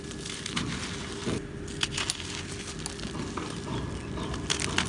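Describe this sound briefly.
Hands crumbling and sifting dry, gritty cement: a steady crunchy rustle of falling grit and powder, full of small crackles, with a few louder cracks as lumps are squeezed apart.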